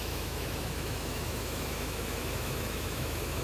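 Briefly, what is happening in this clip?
Steady road and engine noise inside a moving car's cabin, an even rushing hiss over a low rumble.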